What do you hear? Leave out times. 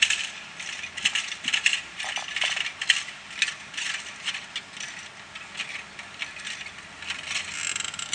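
Newag SA-138 diesel railbus running along station tracks.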